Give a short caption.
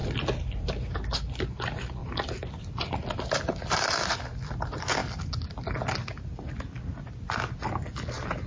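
Basset hound biting and chewing a piece of romaine lettuce.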